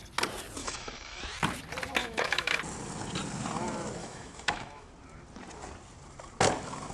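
Skateboard tricks on concrete: sharp clacks of the board's tail and trucks hitting the coping and landing, with wheels rolling on concrete between them. A cluster of clacks comes in the first half, and the loudest single clack comes near the end as the board slaps onto the bank's lip.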